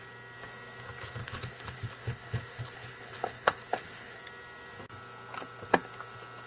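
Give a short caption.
Small Phillips screwdriver backing out the screws of a laptop's screen hinge brackets.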